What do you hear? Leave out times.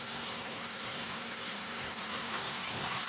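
A steady chorus of insects fills the background with an even hiss.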